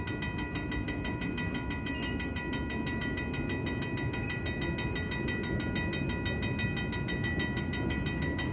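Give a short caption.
Vintage mechanical railroad-crossing bell ringing fast and steadily. Underneath it.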